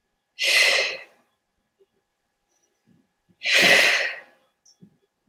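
A woman breathing out hard twice, about three seconds apart, in short breathy exhales with no voice: the effort breaths of dumbbell reps.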